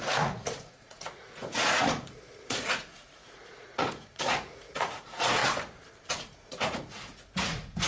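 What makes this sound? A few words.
foam scraping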